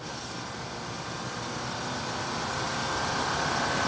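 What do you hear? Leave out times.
Seat Leon ST estate car driving on an open road.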